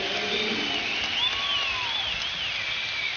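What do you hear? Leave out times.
Audience recording in a large concert hall: high wavering, sliding pitches and voices over a haze of crowd noise.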